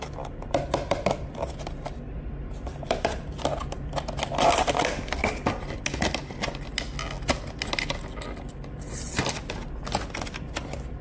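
Hands handling an artisan keycap and its packaging: irregular sharp clicks and taps of small hard parts, with a short rustle about four and a half seconds in and a brief scraping swish about eight and a half seconds in.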